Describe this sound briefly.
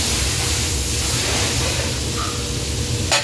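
Shredded vegetables sizzling in a large wok over high heat while a metal spatula stirs them.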